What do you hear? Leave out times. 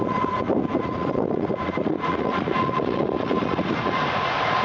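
Boeing 777-200ER's twin GE90 jet engines at takeoff thrust during the takeoff roll and rotation.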